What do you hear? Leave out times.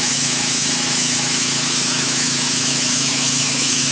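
Pressure washer jet spraying water hard against a flat surface: a loud, steady hiss with a constant low hum underneath.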